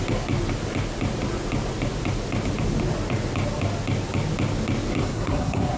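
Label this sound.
stylus tapping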